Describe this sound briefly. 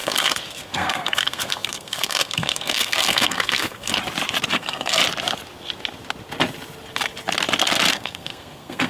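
Plastic food packaging being handled, crinkled and torn open, in irregular bursts of crackling with short pauses.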